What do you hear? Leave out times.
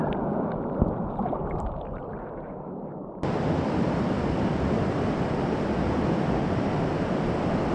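Steady rush of river water running through a riffle.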